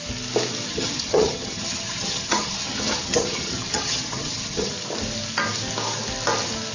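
Chopped onions sizzling in hot oil in a pot while a wooden spoon stirs them, scraping and tapping against the pot about once or twice a second.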